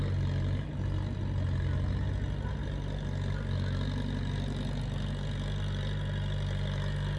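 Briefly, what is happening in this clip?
Bulldozer's diesel engine running steadily and loudly.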